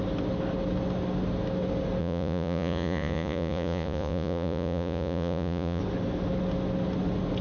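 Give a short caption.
Steady cabin drone of an Embraer E190 airliner stationary on the ground, a constant hum with engines and air systems running.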